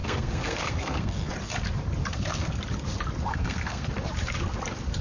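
Wind buffeting the microphone over water lapping against a small fishing boat, with a steady low rumble and scattered small knocks and splashes.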